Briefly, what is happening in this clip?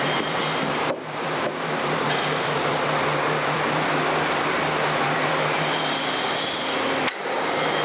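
Forrest Model 480i horizontal band saw running with a steady motor hum while its blade cuts into a round, ribbed plastic workpiece, with high-pitched screeching that rises and falls several times. The workpiece is not clamped, and the blade catches it and turns it in the cut.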